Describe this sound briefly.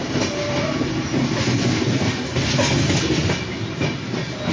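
Passenger train running, heard from inside the coach: a steady rumble of wheels on the track, with irregular clicks as the wheels pass over rail joints.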